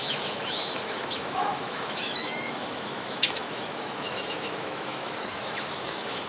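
Small songbirds chirping and twittering at high pitch, with three louder, short, falling chirps close together near the end.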